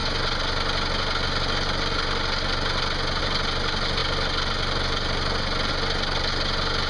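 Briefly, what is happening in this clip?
John Deere tractor engine idling steadily close by.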